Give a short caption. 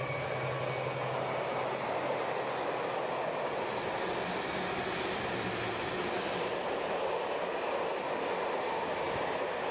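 Class 70 diesel locomotive hauling a train of autoballaster hopper wagons, approaching and passing. The engine's drone.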